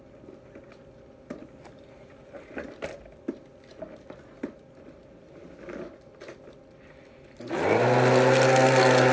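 Scattered light clicks and knocks as an upright vacuum cleaner is handled, then about seven and a half seconds in its motor switches on, rising briefly in pitch as it spins up and settling into a loud, steady hum with a strong hiss of air.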